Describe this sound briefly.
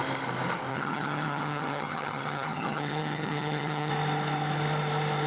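Philips countertop blender motor running steadily as it purées soursop leaves, turmeric and garlic in rice-washing water.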